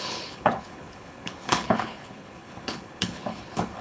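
Double-sided adhesive tape being pulled off its roll with a short rasp, then a series of light clicks and taps as the tape roll and paper-covered greyboard are handled on a table.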